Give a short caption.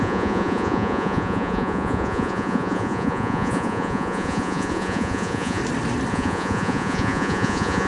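Steady rush of running tap water.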